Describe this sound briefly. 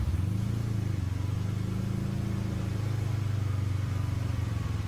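Side-by-side UTV engine heard from inside the open cab while driving a dirt trail.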